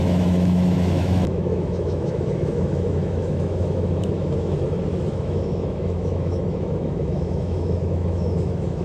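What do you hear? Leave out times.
Diesel engine and threshing gear of a tracked rice combine harvester running steadily as it cuts a paddy, with a regular low pulse.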